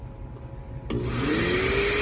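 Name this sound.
blender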